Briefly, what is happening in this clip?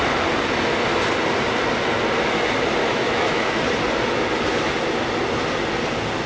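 A long electric-hauled freight train of container wagons passing at speed, with a steady, loud noise of wheels on the rails that runs on unbroken.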